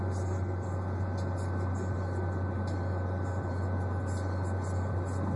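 Steady low hum with an even hiss over it inside a car's cabin, from the running car.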